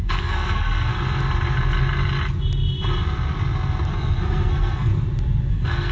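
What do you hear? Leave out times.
The small electric motor of a Braun 20-watt citrus juicer, on the bench with its base open, whirring steadily under power.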